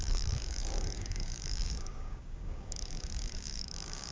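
Fixed-spool fishing reel being wound in to take up slack after casting a feeder rig. The winding stops about two seconds in and starts again about a second later.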